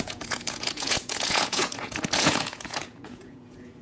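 Crinkling and crackling of a foil trading-card pack wrapper being handled, lasting about three seconds and stopping abruptly.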